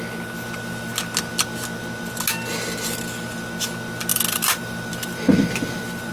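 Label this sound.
film back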